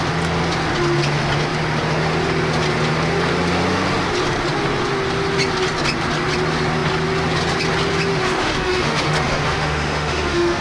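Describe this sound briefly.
New Holland T6050 tractor engine running steadily under load as the tractor drives over rough ground.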